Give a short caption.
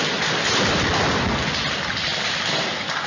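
Repeated loud bangs and thuds of gunfire and tank shelling hitting a building, one sharp strike following another.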